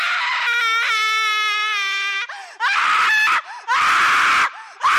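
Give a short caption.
Horror ringtone: a string of about eight loud screams, each breaking off sharply.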